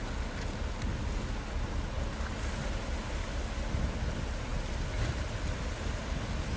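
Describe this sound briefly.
Steady wind blowing on the microphone over a continuous rush of water along the shore.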